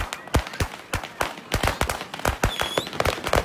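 Fireworks and firecrackers going off all around: a dense, irregular run of sharp bangs and cracks, several a second, with a brief high whistle about two and a half seconds in.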